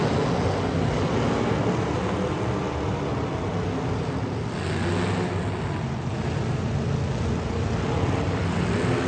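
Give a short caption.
Several demolition derby cars' engines running hard and revving together, a loud, dense engine noise whose pitch wavers up and down throughout.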